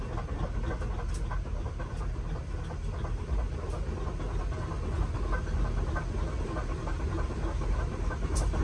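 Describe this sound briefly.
Cat 313 GC excavator's diesel engine running steadily as the machine travels on its tracks, heard from inside the operator's cab, with a steady tone through the engine drone.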